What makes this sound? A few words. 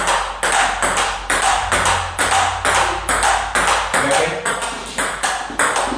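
table tennis ball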